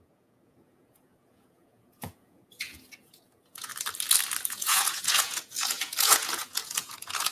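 A 2020 Bowman baseball-card pack's foil wrapper being torn open and crinkled by hand, a dense crackle from about three and a half seconds in that dies away near the end. A single sharp click comes before it.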